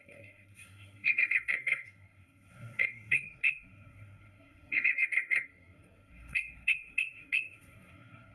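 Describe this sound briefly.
Yellow-vented bulbul (trucukan), the female calling to a male.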